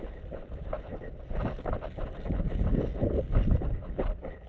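Low wind rumble on the microphone, with irregular knocks and rustles.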